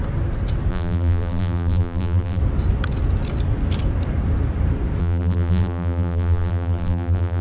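Scattered light clicks and small rattles of hardware being handled while a stabilizer bar holder is fitted to a trolling motor mount, over a steady low background hum.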